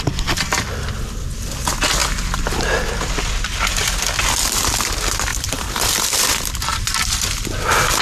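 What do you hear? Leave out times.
Footsteps crunching and scraping on loose rock, dirt and dry brush on a steep slope: irregular crackles and scuffs over a steady low rumble.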